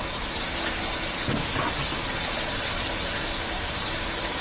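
Tofu and cauliflower simmering in sauce in a wok on a gas stove: a steady hiss of the liquid cooking.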